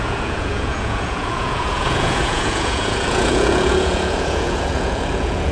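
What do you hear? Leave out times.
Road traffic noise: vehicles passing on a city street.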